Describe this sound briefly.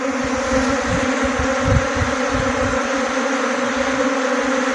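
A swarm of honey bees buzzing in flight around a wooden hive box: a steady, even hum.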